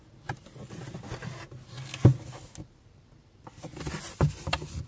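Handling noise: rustling and rubbing with a few sharp knocks, the loudest a little over two seconds in and two more close together near the end.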